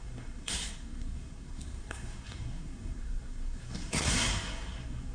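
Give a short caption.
A door being opened and shut.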